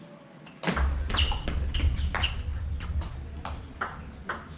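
Table tennis ball clicking off rackets and table in a quick, irregular rally, some hits with a short ping. A low rumble sets in with a thud about a second in and fades away, and the clicks thin out near the end.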